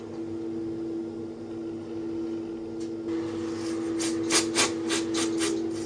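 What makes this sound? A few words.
hand tools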